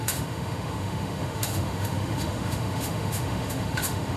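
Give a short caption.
A metal ladle clinking and scraping against a wok and a serving plate as sambal sauce is scooped out and spooned over fried fish. There are about fifteen light clinks over a steady low hum.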